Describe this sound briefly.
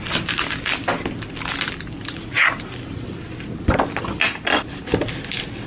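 Paper and plastic laminate sheets being handled on a desk: rustling with many sharp taps and clicks.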